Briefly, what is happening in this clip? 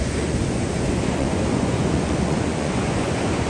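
Ocean surf: waves breaking and foam washing up a sandy shore, swelling and easing as each wave comes in.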